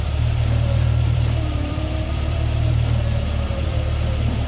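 1990 Jeep Wagoneer engine idling with a steady low hum.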